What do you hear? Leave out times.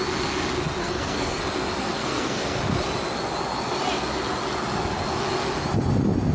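DIY quadcopter's electric motors and propellers buzzing steadily in flight.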